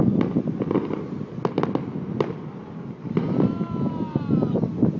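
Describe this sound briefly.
Aerial fireworks display: shells bursting in a rapid, irregular series of sharp bangs and crackles.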